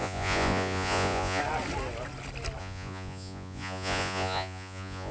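Water splashing as a dog wades through shallow lake water, over a steady low rumble, with indistinct voices in the background.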